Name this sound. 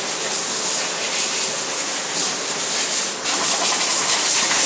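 hiss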